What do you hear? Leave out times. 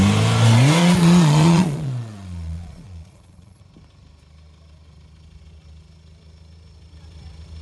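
Tuned 1.9 TDI diesel engine of an off-road 4x4 revving hard, its pitch repeatedly climbing and dropping under heavy throttle.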